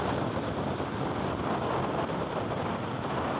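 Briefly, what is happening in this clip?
Wind buffeting the microphone over the engine and road noise of a Yamaha Aerox scooter, bored out to 190 cc, being ridden along a road.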